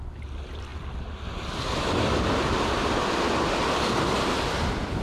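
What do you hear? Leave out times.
Ocean surf breaking on a sandy beach.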